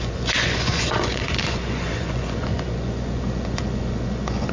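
Pages of a paperback picture book being handled and turned: a brief tap and light paper rustle about half a second in, lasting about a second, then near silence with a faint low hum.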